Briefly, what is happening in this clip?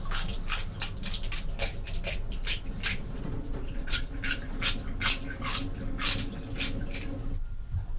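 Tap water pouring into a gutted fish's belly cavity and splashing, with rapid scratchy strokes as a bundle of bamboo skewers scrubs out the bloodline.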